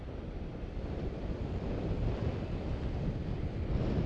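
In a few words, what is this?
wind noise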